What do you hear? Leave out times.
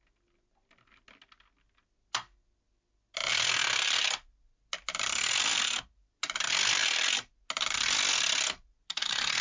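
Small neodymium magnet balls snapping and clicking as strips of balls are pressed onto a growing wall of balls.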